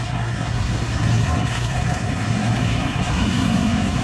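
Car engine running under load over a steady low rumble; its pitch rises a little past the middle.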